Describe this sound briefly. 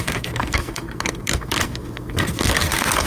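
Vintage paper documents rustling and crinkling as they are handled, unfolded and turned. The sound comes in irregular bursts with short pauses between them.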